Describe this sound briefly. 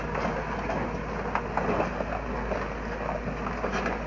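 CASE CX210 crawler excavator running and tracking over steel ramp plates.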